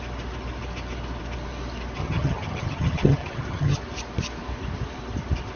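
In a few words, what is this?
scratch-off ticket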